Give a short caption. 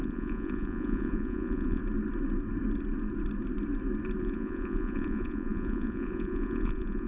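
Steady wind rush and tyre-on-asphalt noise picked up by a camera mounted on the handlebars of a moving bicycle. The noise is loud and even throughout, with no breaks.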